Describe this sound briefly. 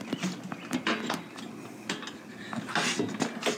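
Handling noise from a phone being moved about: scattered small clicks and rustles.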